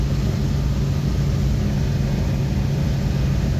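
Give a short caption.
1967 Camaro's engine running steadily at highway cruising speed with tyre and road noise, heard from inside the cabin as a constant low drone.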